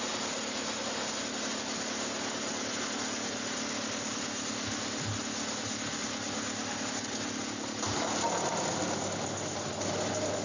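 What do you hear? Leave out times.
Rotex wood chipper running steadily with a constant motor hum.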